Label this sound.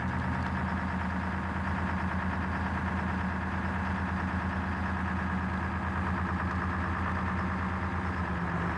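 truck engine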